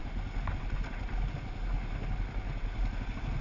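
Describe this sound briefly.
Kawasaki KLR dual-sport motorcycle's single-cylinder engine running steadily as it rides over a rocky dirt track, mixed with wind noise on the helmet-mounted microphone and scattered small clicks from stones and the bike rattling.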